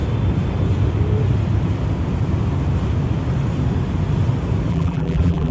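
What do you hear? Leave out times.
Steady low rumble of city traffic noise, with no distinct events standing out.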